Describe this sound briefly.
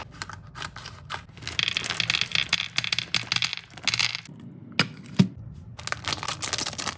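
Sharp snaps and clicks of milk-chocolate bar pieces being broken and set down on a wooden tray.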